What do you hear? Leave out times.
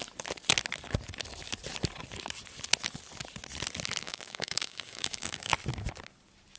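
Product packaging being torn open and crinkled by hand.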